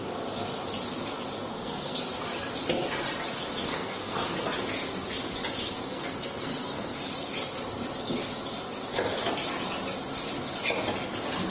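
Bathtub spout running, water pouring into a filling tub, with a few brief knocks.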